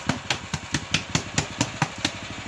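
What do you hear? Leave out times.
Small stationary engine running steadily.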